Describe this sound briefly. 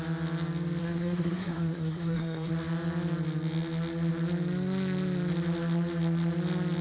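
Six brushless outrunner motors (LD-Power MT3110 KV780) spinning 10x4.5 propellers on an F550 hexacopter in flight. They make a loud, steady drone of several close tones that beat against each other.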